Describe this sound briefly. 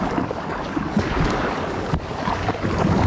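Small sea waves washing and splashing against shoreline rocks, coming in uneven surges, with wind rumbling on the microphone.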